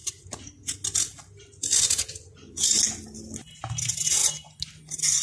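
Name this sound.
vegetable peeler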